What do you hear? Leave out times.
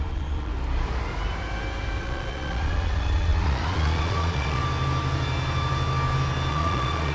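Mobile crane's engine running under load as it hoists a steel beam.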